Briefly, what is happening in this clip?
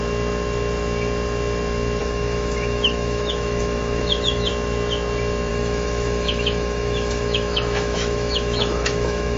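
Barred Rock chicks, about two and a half weeks old, peeping in short high chirps scattered throughout, over a steady hum.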